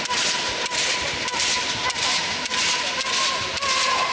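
Bamboo kendo shinai cracking against each other and on armour, sharp cracks about every half second, each echoing briefly in a large hall, over a steady high whine.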